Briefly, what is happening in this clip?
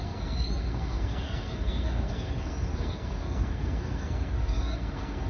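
Outdoor ballpark ambience.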